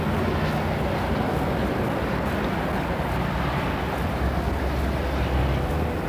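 Steady rumble of city street traffic, a low wash of engines and tyres, which cuts off abruptly near the end.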